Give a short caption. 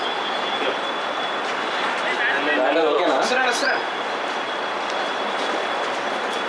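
Open-air ground ambience.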